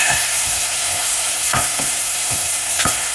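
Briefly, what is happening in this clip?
Chicken pieces sizzling as they sauté in hot oil in a pan, a steady frying hiss. A few light clicks and knocks of utensils or the lid come through it.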